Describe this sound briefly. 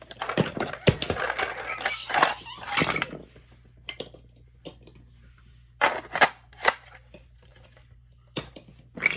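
Chunky plastic shapes rattling and clattering inside a hollow plastic shape sorter as it is shaken and tipped.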